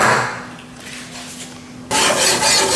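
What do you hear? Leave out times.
Aerosol cooking spray hissing onto seasoned grouper fillets in short bursts.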